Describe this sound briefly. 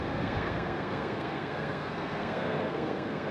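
Airbus A380 jet engines on landing: a steady rushing jet noise with a faint high whine above it.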